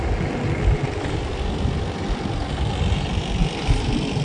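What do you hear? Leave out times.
Outdoor street noise with a vehicle-traffic rumble, in three stretches.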